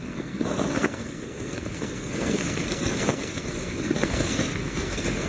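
Sled sliding over snow: a steady scraping, rumbling noise from the sled and the snow under it.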